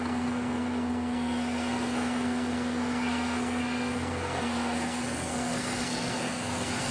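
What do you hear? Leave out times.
2014 Bobcat T870 compact track loader's diesel engine running at a steady speed with an even hum.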